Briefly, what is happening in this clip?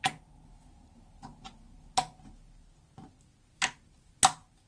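Clear slime being pressed and poked, giving sharp clicking pops.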